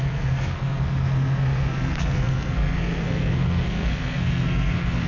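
A motor's steady low drone with a constant hum under an even hiss, loud and unchanging.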